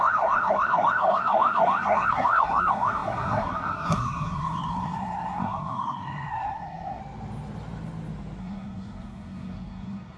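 Fire engine siren in a fast yelp, sweeping up and down about three times a second, then changing to two long falling tones and fading as the truck pulls away. A low engine rumble runs underneath, with a sharp click about four seconds in.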